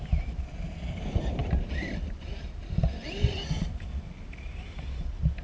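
Wind buffeting the microphone, with a distant electric RC monster truck running across grass on light throttle, its motor whining up briefly about two and a half seconds in.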